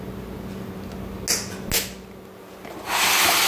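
Two sharp plastic clicks about half a second apart, the second the louder, made by fingernails picking the protective plastic wrap off the hard caps of acrylic paint squeeze bottles. A short hiss follows near the end.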